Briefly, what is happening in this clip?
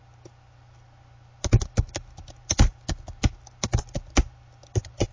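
Computer keyboard typing.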